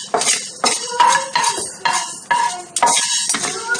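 Wooden spatula scraping and stirring mustard and fenugreek seeds as they dry-roast in a frying pan, in even strokes about twice a second.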